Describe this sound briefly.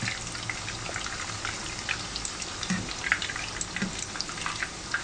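Breaded pork chops deep-frying in hot oil in a pan: a steady sizzle with scattered crackles and pops, which grow busier later on. Now and then a utensil stirs and turns the pieces in the oil.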